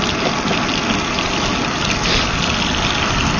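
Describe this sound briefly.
Salmon fillets sizzling steadily in butter in a frying pan on a gas camp stove, with a fine crackle, over a low wind rumble on the microphone.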